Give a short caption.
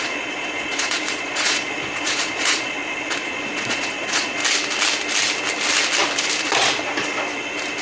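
Rapid, irregular plastic clicking and clacking of a WuQue M 4x4 speedcube being turned fast.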